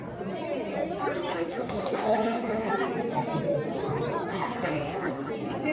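A group of children and adults talking over one another: steady, overlapping chatter with no single voice standing out.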